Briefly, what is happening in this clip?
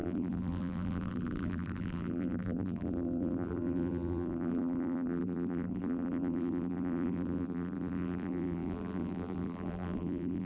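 Motocross dirt bike engine heard from on board, revving hard and dropping off again and again through shifts and turns, its pitch sweeping up and down continuously.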